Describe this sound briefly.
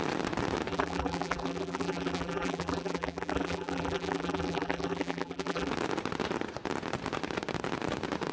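Setti Fireworks aerial shells in a dense, unbroken barrage of bursts and crackle.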